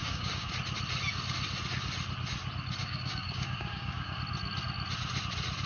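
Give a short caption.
A small engine idling steadily off-picture with a fast, even low throb.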